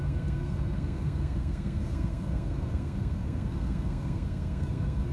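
Jet airliner cabin noise while taxiing after landing: a steady low rumble of the engines and air system with a constant low hum.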